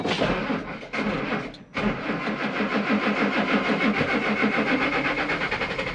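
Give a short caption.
Mack truck's diesel engine, dead-battery start on a jump pack: a few knocks.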